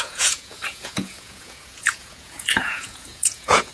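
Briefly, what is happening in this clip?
Close-miked eating sounds: chewing and lip smacks of a mouthful of pork and rice eaten by hand, in irregular short clicks.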